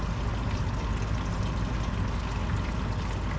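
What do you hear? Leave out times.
Curry chicken and cauliflower simmering in a frying pan on a gas stove: a steady bubbling hiss, with faint light clicks now and then as a spatula stirs it.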